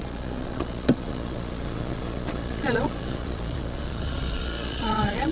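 Car engine running at low speed, a steady low rumble heard from inside the cabin, with a sharp click about half a second in.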